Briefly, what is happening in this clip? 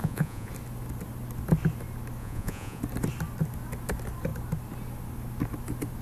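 Computer keyboard keys clicking in an irregular run of keystrokes as a password is typed.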